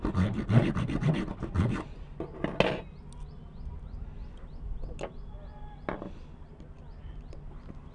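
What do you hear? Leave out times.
Rapid back-and-forth rasping of a blade sawing into the metal casing of a cylindrical lithium-ion cell from a laptop battery.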